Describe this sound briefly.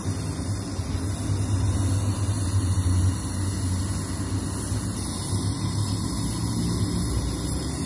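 Oxy-fuel brazing torch flame burning steadily on an aluminium refrigerator evaporator tube, a continuous rushing sound while a puncture is brazed.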